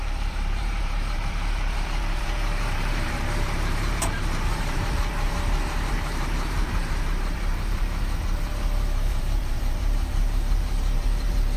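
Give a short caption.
2001 International 4900 truck's diesel engine idling steadily.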